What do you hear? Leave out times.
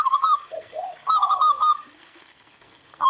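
Zebra dove (perkutut) singing: loud bouts of rapid staccato cooing notes, some long rattling runs of a dozen or more quick notes.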